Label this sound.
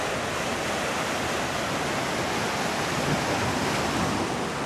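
ocean waves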